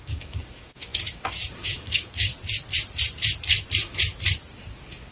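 LEGO Technic worm gears and spur gears turned by a hand crank, the plastic parts clicking faintly and evenly at about five clicks a second for a few seconds, then a few stray clicks near the end.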